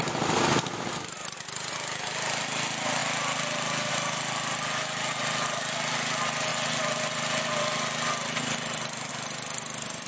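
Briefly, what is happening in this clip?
A riding lawn mower's engine runs steadily as the mower drives through a mud hole.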